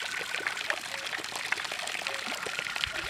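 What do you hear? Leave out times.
Water from a fountain jet falling as droplets and splashing steadily into a pond.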